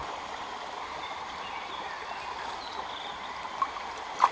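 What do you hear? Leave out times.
Small, fast forest river rushing steadily over its riffles, with a few short sharp clicks.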